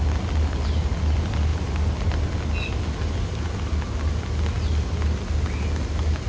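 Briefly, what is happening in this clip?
Steady low outdoor rumble, with a few faint short bird chirps scattered through.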